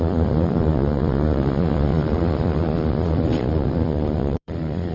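Wind buffeting the microphone over the steady rush of ocean surf. The sound drops out for an instant a little past halfway.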